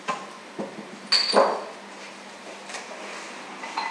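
Glass beer bottle being opened: a few small clicks of the opener on the crown cap, then a short pop and hiss of escaping gas as the cap comes off about one and a half seconds in. Light glass clinks follow near the end, as the bottle meets the glass.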